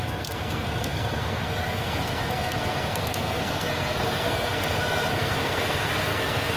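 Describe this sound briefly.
Komatsu D375 bulldozer's large diesel engine running steadily under load as the dozer pushes coal with its blade.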